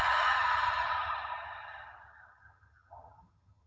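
A woman's long, breathy exhale through the mouth, a sigh releasing a breath held at the top of a full inhale. It starts strong and fades out over about two and a half seconds.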